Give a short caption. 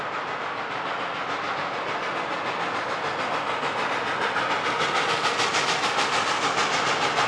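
Reading & Northern 425, a 4-6-2 steam locomotive, approaching under steam with a passenger train and growing steadily louder.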